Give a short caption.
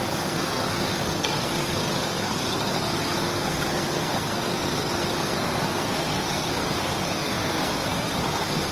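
Blast furnace being tapped: a steady, even rushing noise of molten iron, gas and flame pouring from the taphole into the cast house.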